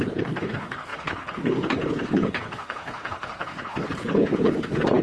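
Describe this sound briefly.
Single-cylinder diesel engine of a Kubota RT140 two-wheel tractor idling.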